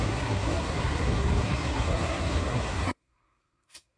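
Steady roar of whitewater pouring over a waterfall, loud with a deep rumble underneath. It cuts off abruptly about three seconds in, leaving near silence with one faint click.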